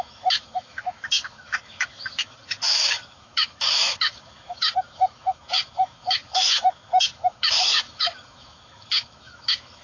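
Recorded calls of 'cò lép' and 'cò lửa' (cinnamon bittern) played as a lure for night bird-netting. Runs of evenly spaced low hoots, about three a second, are mixed with short sharp calls and several longer harsh calls.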